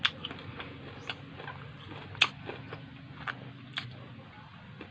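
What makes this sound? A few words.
rooster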